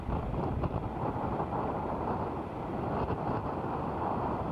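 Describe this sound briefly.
Gusty wind buffeting the microphone over the steady rush of an Airbus A380's four jet engines as the airliner comes in to land.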